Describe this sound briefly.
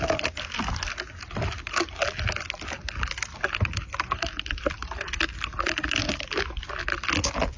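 A camel chewing a mouthful of dry thorny twigs at close range: irregular crunching and crackling of the brittle stems that goes on with no pause.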